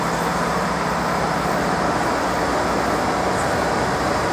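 Train at a station platform: a steady rumble, with a low hum that drops out about two seconds in.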